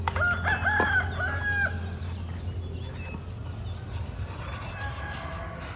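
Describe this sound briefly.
A few sharp clicks from debris being handled.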